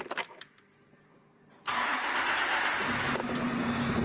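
A few clicks, then a car engine is started: the starter cranks for about a second and a half, the engine catches, and it settles into a steady idle.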